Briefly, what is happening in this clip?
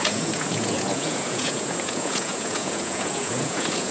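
Steady high-pitched insect chorus, with a few faint scattered clicks.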